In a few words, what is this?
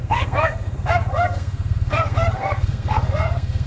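dog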